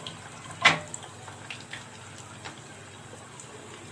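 Kibbeh fritters deep-frying in hot oil in a pot, a faint steady bubbling with scattered small crackling pops. Two sharp knocks at the very start and about a second later stand out over the frying.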